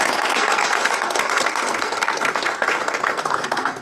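Small audience applauding: dense, irregular hand claps that thin out and fade near the end.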